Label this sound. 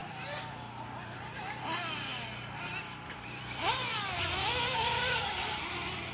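nitro RC car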